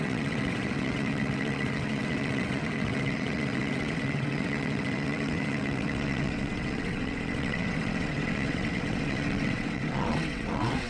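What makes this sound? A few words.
brushcutter engine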